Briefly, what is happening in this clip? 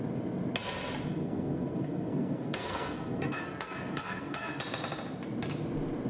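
Hammer blows on red-hot axe steel on an anvil, with the steel ringing.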